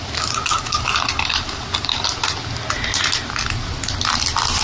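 Clear plastic sleeve around a new smartphone crinkling and clicking as hands turn the phone over, in four short bursts of quick crackles.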